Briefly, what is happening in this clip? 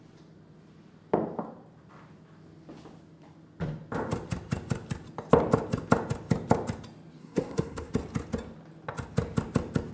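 Chef's knife chopping celery leaves on a wooden cutting board.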